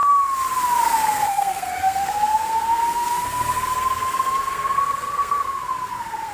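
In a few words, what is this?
siren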